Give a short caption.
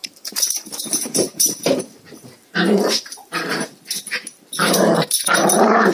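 Small dogs growling in play.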